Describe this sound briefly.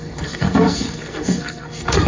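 A utensil stirring a thick, wet chicken, cream cheese and salsa mixture in a glass baking dish: soft squishing, with a couple of sharp clicks of the utensil against the glass.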